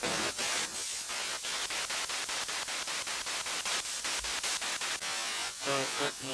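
Spirit box (radio-sweep device) playing through a small amplifier: hissing radio static chopped by rapid, evenly spaced clicks as it scans through stations. Short voice-like fragments break through about five and a half seconds in.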